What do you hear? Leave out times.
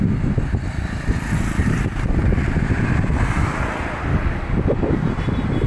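Wind buffeting the microphone, over the steady noise of road traffic going past.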